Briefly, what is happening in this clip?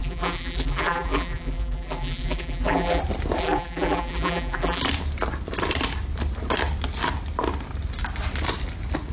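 Dog gnawing a raw marrow bone.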